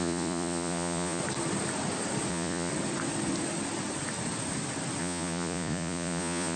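Crickets chirping in a steady, high continuous trill.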